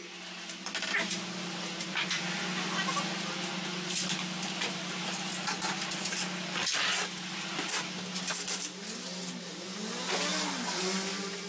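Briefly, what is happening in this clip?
Scattered clicks, taps and knocks as spiral steel ducting and the extractor's fittings are handled and fitted.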